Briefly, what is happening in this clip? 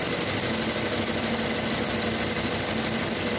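Industrial multi-needle embroidery machine running, its needles stitching in a rapid, steady mechanical chatter.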